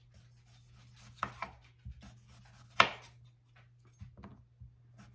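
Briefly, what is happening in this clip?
Chef's knife slicing through a raw russet potato into thick rounds.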